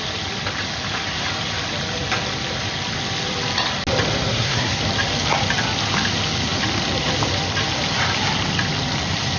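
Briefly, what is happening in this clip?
Fish fillets frying in shallow hot oil on a large flat griddle.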